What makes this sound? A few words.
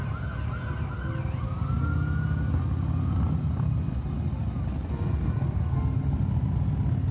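siren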